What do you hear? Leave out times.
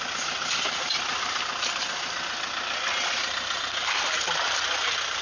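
Kubota M6040SU tractor's diesel engine running steadily at a distance.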